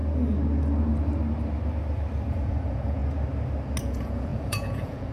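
Low, steady rumble of a motor vehicle's engine running close by, fading toward the end. Two light clinks of a spoon on a plate come about three and a half and four and a half seconds in.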